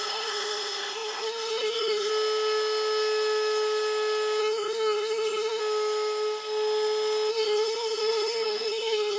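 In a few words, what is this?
router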